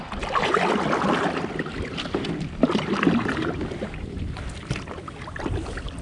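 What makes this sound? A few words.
kayak paddle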